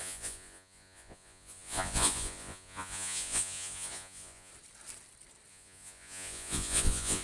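Flapping wings of a ground bird caught in a leg-noose snare, struggling in several bursts with rustling of dry leaf litter, loudest about two seconds in and again near seven seconds.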